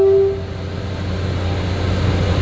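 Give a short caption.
Diesel locomotive idling with a steady low hum.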